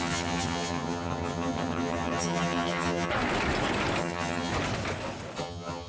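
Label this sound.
steam locomotive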